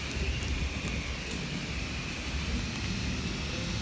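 Steady low rumble of wind buffeting the microphone on an open riverbank, under a faint, even distant drone.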